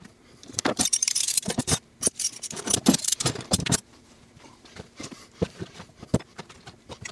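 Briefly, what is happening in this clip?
Steel hand tools clinking and jangling against each other as they are stuffed into the pockets of a fabric rolling tool bag.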